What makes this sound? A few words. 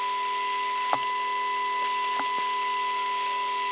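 electric drill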